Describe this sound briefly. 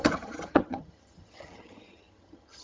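Plastic markers being handled, set down and picked up: a cluster of light clicks and knocks.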